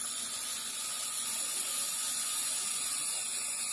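Angle grinder's cut-off disc cutting into the metal casing of an air compressor: a steady, high-pitched grinding hiss.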